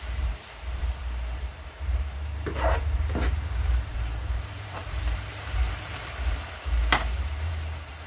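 Spinach frying with a gentle sizzle in a non-stick pan while a utensil stirs it, knocking and scraping the pan a few times, with one sharper click near the end.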